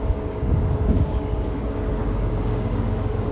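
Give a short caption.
Diesel railcar running at low speed under power, heard from the driver's cab: a steady engine drone and rumble with an even hum, and a few faint clicks.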